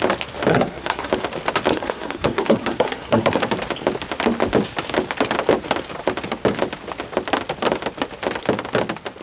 Weipertshausener Straße, Münsing, Deutschland - Rain in the backyard, Muensing - dripping on engine hood
Rain in the backyard, Muensing - dripping on engine hood [I used the Hi-MD-recorder Sony MZ-NH900 with external microphone Beyerdynamic MCE 82]